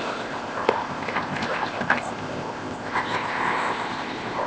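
Small waves of a calm sea lapping on a sandy shore: a steady soft wash with scattered faint crackles.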